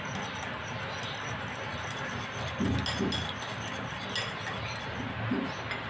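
Wire whisk beating a raw egg in a glass bowl, its wires clinking and scraping steadily against the glass, with a couple of duller knocks about halfway through.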